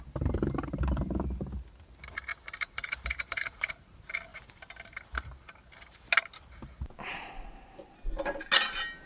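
Metal clinking and rattling as sheet steel is handled and set in a homemade bottle-jack press with square-tube jaws. Runs of quick clicks, a short hiss about six and a half seconds in, and a ringing metal clatter near the end.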